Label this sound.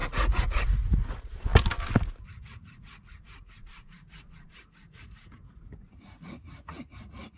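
hand saw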